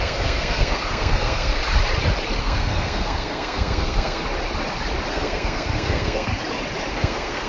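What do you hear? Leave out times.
A small waterfall splashing steadily onto rocks, flowing fairly strongly, with an uneven low rumble underneath.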